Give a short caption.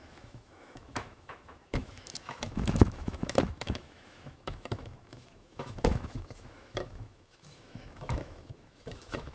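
Handling noise from a phone camera pressed against and moving over a cotton t-shirt: irregular knocks, clicks and fabric rustling.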